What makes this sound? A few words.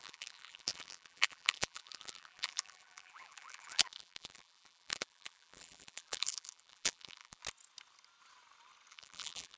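file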